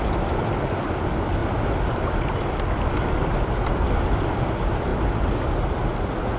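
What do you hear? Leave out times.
Steady rushing outdoor noise: wind buffeting the microphone over the churning water below a dam's spillway, with a faint steady high whine.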